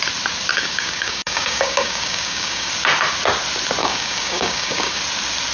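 Browned ground beef sizzling in a nonstick pot after its juices have cooked off, with small pops throughout. A wooden spatula stirs it, scraping and knocking against the pan several times from about three seconds in.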